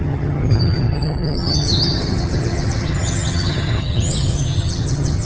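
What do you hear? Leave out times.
Small birds chirping and trilling in several bursts over a low, steady background rumble.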